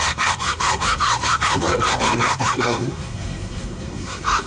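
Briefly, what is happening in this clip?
Brake parts being scrubbed by hand with emery paper (regmal).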